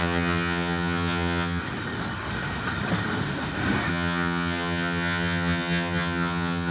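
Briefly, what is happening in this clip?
Container freight train passing close by at speed: a loud, steady rumble of steel wheels on rail, with a repeated clatter as the wagons' bogies run over the rail joints.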